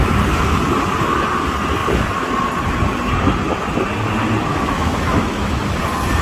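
Road traffic at a railway level crossing: motor scooters, motorcycles and cars driving across the tracks after the barrier lifts, their engines running together as a steady din.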